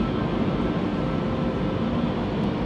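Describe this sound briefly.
Moscow metro train running, a steady loud rumble of wheels and car body.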